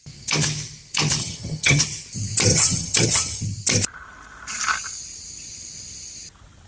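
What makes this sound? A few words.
nail gun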